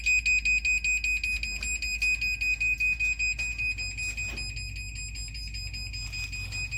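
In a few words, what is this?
garage door opener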